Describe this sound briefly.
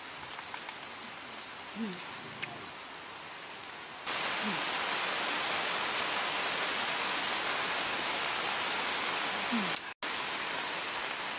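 Steady hiss of outdoor background noise that jumps in level at each cut, with a handful of short mouth sounds, each falling in pitch, from eating cooked snails, sucking the meat from the shells.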